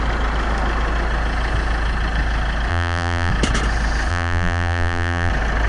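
Iveco crew-cab truck's diesel engine idling steadily, with a brief click about three and a half seconds in.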